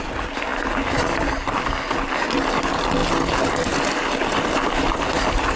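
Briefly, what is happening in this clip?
Bicycle tyres crunching over a rocky gravel dirt track, with the bike rattling and knocking over bumps and stones.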